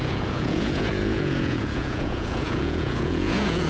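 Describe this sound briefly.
KTM 450 SX-F's single-cylinder four-stroke engine revving hard, its pitch rising and falling again and again as the throttle is opened and closed.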